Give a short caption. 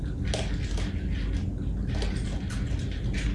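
Raccoon eating from a tray: a run of small, irregular clicks and crunches as it picks up and chews food, over a low steady hum.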